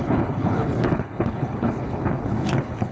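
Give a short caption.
Fireworks display.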